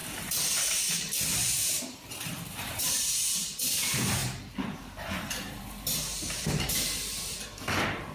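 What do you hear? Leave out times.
Packing-line workshop noise: metal conduit bodies knocking and clattering as they are handled, with repeated short bursts of hiss and rustle.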